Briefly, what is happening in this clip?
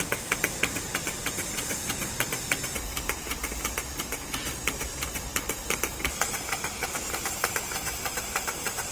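Model steam beam engine running on live steam: a rapid, even ticking from its cylinder and valve gear.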